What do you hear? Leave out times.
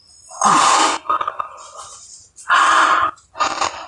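A man breathing hard through his mouth under heavy exertion.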